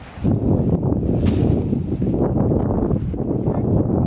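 Wind buffeting the microphone: a ragged, low rumble that sets in about half a second in.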